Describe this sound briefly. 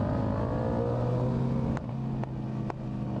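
Motorcycle engine running under way, revs climbing and dropping back again and again as it accelerates and changes gear.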